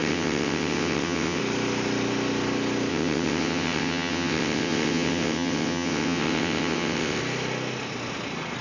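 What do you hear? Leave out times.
Small gas engine of a Frontier OS23 portable band sawmill running steadily as the band blade cuts through a white oak log.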